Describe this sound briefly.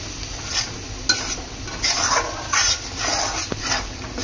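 Food sizzling in a hot pan on the stove, with a steady hiss.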